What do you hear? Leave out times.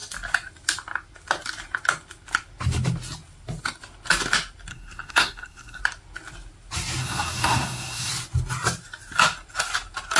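Hard plastic play-food pieces clicking and tapping against each other as they are handled and stacked into a toy sandwich. The clicks are scattered and sharp.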